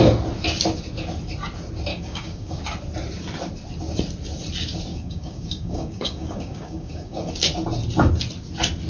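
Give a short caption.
Handling noise from work on an adjustable bed base's metal frame and wiring: scattered short clicks, taps and rustles.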